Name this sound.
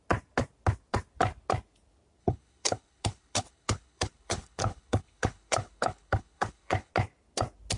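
wood chopping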